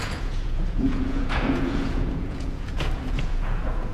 National and University Library, Ljubljana, Slovenia - reading room
sounds of ”silentio! spaces: wooden floor, chairs, desks, pencils, books, papers, steps, automatic door ...